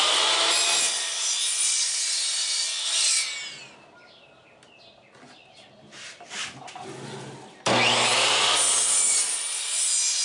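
Craftsman sliding miter saw starting with a rising whine, its blade cutting through a wooden 1x10 board, then winding down. After a short pause with a few soft knocks as the board is slid up to the stop block, the saw starts again about seven and a half seconds in for a second cut.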